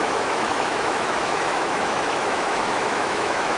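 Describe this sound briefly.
Waterfall cascading into a pool: a steady, even rush of falling water, more hiss than deep rumble, with no breaks or changes.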